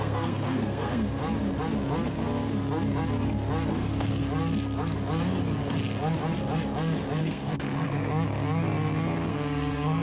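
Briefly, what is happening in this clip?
Petrol string trimmer running steadily and cutting grass, its whine wavering up and down again and again.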